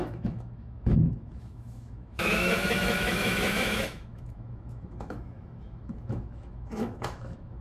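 Cordless drill running in one steady burst of about two seconds against the plastic hitch fascia panel on the bumper cover. Before it comes a sharp knock, the loudest sound, and near the end a few light knocks of the plastic panel being handled.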